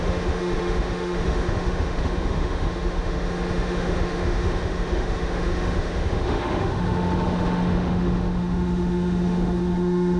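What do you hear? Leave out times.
Mercury 30 hp two-stroke outboard motor running at a steady speed with the boat under way.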